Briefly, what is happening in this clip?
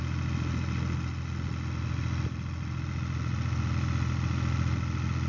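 Long 510 farm tractor's diesel engine running steadily as the tractor is driven slowly around on gravel, the engine note rising and falling only slightly.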